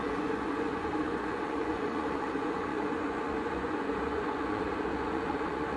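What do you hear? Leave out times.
Electric kettle at the boil: a steady rushing, rumbling noise of bubbling water inside the kettle.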